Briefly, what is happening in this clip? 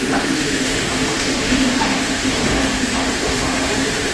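Water running steadily through an aquarium's filtration and splashing into the tank, with one of its two return pumps dead.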